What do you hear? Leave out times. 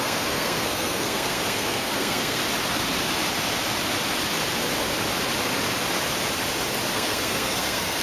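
Waterfall cascading down a narrow rocky gorge: a steady, loud rush of white water that holds even throughout.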